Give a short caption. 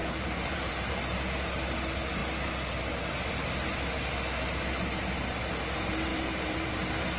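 Komatsu hydraulic excavator's diesel engine running steadily as the machine digs, its note swelling slightly now and then under load. One brief knock sounds late on.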